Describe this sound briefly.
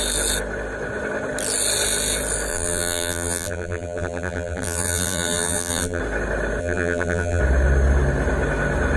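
Bench grinder motor running steadily while a steel knife blade cut from an old saw is pressed against its abrasive grinding wheel.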